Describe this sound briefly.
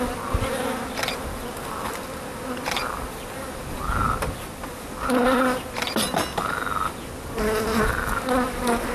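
Honeybees buzzing in a steady hum around an open hive and a frame crowded with bees. Scattered sharp clicks and scrapes come from a knife being worked on the wooden frame and comb.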